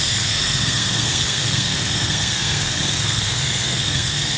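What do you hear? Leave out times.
Steady high drone of insects, a continuous buzz that holds one pitch.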